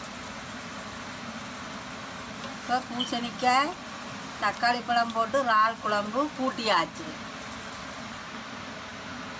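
A person speaking in short stretches between about three and seven seconds in, over a steady low hum.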